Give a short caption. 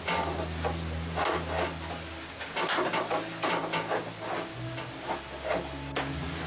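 Irregular metallic clinks, knocks and scraping as the steel shaft of a paddle mixer is handled and worked in beside the drum of a Dyson CR01 washing machine, whose drum is jammed by a metal fragment.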